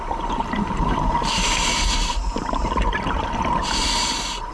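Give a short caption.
Underwater scuba breathing through a regulator.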